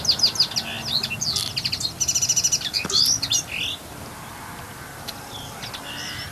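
Small birds chirping and singing: quick runs of high notes, with a fast trill about two seconds in. They thin out after about four seconds, leaving only a few faint chirps.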